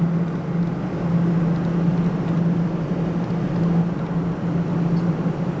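Sugarloaf claw machine running as its claw travels and lowers: a steady electric hum under an even mechanical whir.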